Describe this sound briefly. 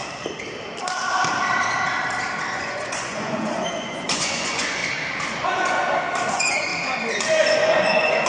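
Badminton rally in a large hall: repeated sharp racket strikes on the shuttlecock, players' shoes squeaking and stamping on the court mat, and voices, all echoing.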